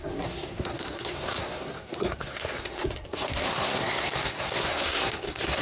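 Crumpled paper packing rustling and crinkling as hands dig through it inside a cardboard box, with the box's cardboard flaps being folded back. A single sharp knock about two seconds in is the loudest sound.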